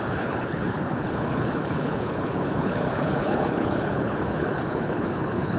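Steady city street traffic noise from motorbikes and cars.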